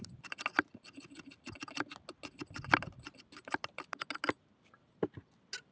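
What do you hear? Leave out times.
A wooden cup being carved from a log with a carving gouge and a hatchet.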